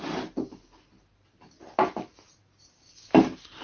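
Softwood battens handled on a plywood board: a faint rubbing of wood on wood, then a soft knock about two seconds in and a louder knock near the end as one piece of timber is set down against the other.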